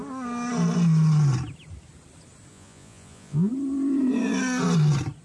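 Male lion roaring: two long calls about two seconds apart. Each swells up in pitch at the start, holds, then steps down before breaking off. This is a territorial roar proclaiming his status over the area.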